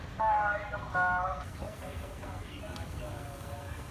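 Street ambience: a person's voice speaking loudly in two short phrases near the start, then fainter voices, over a steady low rumble of traffic.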